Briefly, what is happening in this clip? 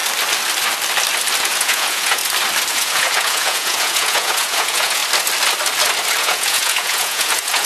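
Hailstorm: hail and heavy rain pelting pavement, grass and nearby surfaces in a dense, steady clatter of countless small impacts.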